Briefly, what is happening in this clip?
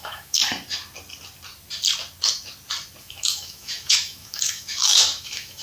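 A person chewing and biting mouthfuls of rice and curry, close to the microphone.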